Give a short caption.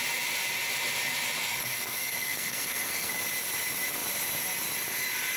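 Large vertical band saw running and sawing lengthwise through a log: a steady high whine over a continuous hiss of cutting.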